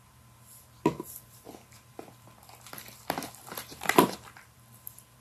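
Glue slime squishing and squelching as it is squeezed and kneaded by hand in a plastic tub: a few separate wet squelches, then a quick run of them, the loudest about three and a half seconds in.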